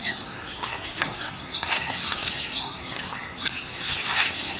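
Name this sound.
water splash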